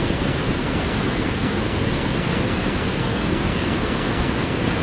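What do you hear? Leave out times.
Mountain stream running high after rain, a steady rush of water with no change.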